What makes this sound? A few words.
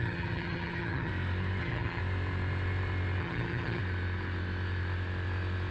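ATV engine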